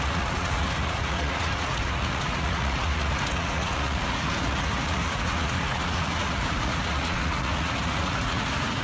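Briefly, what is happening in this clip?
HO-scale model trains rolling along the track: a steady, continuous running noise of wheels on rails and motors, with a fine clicking texture.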